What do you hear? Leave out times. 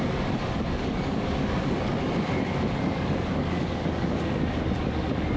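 Cat D7 crawler dozer running steadily at work: a dense, constant diesel engine and machine drone, with a faint high whine that wavers slightly in pitch.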